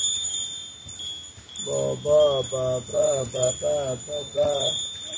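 A high, steady chime-like ringing that keeps sounding again. From about one and a half seconds in, a pitched voice joins it in short, bending syllables.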